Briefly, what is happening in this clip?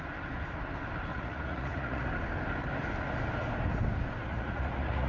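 MBTA diesel commuter train running on the tracks.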